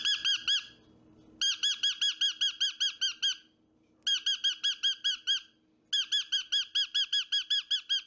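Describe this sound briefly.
A bird calling in runs of rapid, evenly spaced notes at one steady pitch. The runs come in several bouts with short breaks.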